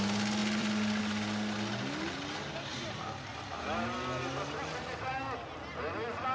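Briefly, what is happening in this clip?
Demolition derby car engines running and revving on the track under the talk and shouts of a crowd of spectators.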